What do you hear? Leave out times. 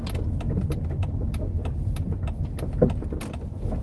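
Car driving slowly, heard from inside the cabin.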